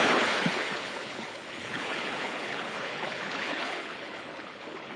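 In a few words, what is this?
sea waves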